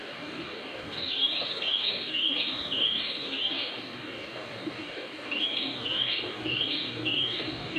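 A bird calling in two runs of about six short rising notes, roughly two a second, with a short pause between the runs. Underneath is the steady low rush of a shallow rocky stream.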